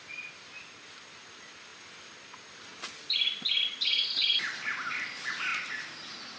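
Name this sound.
bird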